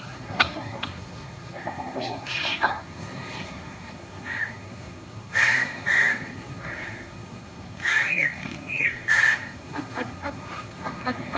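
Short, harsh calls from a mixed flock of crows and chickens, coming a few at a time and most frequent between about five and a half and nine and a half seconds in.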